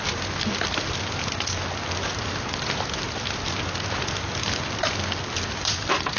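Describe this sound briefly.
Wood fire crackling under a large metal pan, with a steady rush and scattered sharp pops.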